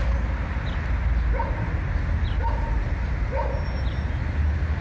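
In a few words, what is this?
animal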